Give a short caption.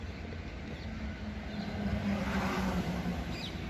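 A motor vehicle's engine passing by.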